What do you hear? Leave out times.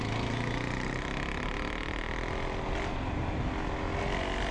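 KTM Duke 390's single-cylinder engine running through an aftermarket Grunt V2 exhaust, heard from the rider's seat while riding. The engine note climbs in repeated rising sweeps as the throttle opens and drops back between them.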